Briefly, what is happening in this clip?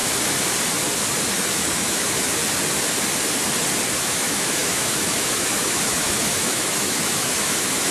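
Falling Water Falls, a low, wide waterfall spilling over a rock ledge into a pool: a steady rush of falling water, with the creek running full after rain.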